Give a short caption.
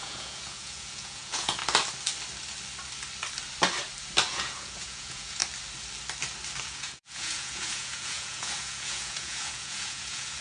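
Diced onions and carrots sizzling steadily as they fry in oil with browned beef mince in a casserole pot, with a few sharp clicks and scrapes of the knife and spatula against the board and pot.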